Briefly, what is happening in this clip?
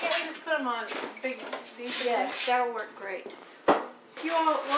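Voices talking indistinctly in a small kitchen while dishes and cutlery clink at the sink.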